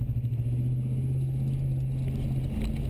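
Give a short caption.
Car driving on town streets, heard from inside the cabin: a steady low engine and road hum, with a few short spells of higher-pitched hiss or rattle.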